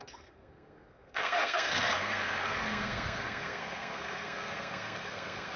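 Toyota 7A-FE inline-four engine starting about a second in with a sudden loud burst, then settling into a steady idle. It runs on newly fitted high-tension ignition leads, replaced to cure a misfire.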